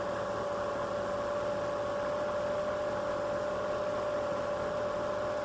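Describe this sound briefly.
A steady machine whine that holds one pitch without change, with fainter overtones over an even hiss.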